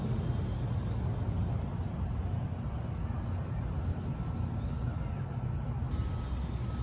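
Outdoor ambience: a steady low rumble, with a few faint high chirps in the middle and a faint thin steady tone in the second half.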